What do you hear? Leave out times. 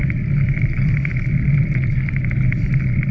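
Steady rumbling wind and movement noise on a camera travelling along the riverbank, with a constant low hum underneath.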